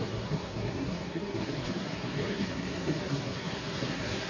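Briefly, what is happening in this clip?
PKP Intercity passenger train arriving.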